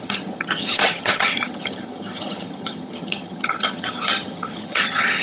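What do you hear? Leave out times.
A sheet of paper being folded in half and creased by hand, with short rustles and sharp crackling clicks.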